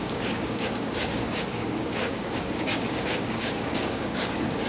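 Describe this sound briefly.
An Old English Sheepdog and a chocolate Labrador Retriever play-wrestling, with breathing noises and many short, sharp clicks scattered throughout.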